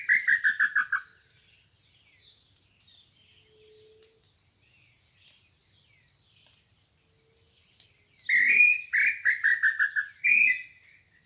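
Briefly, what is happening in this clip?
Tataupa tinamou (lambu pé-roxo) calling.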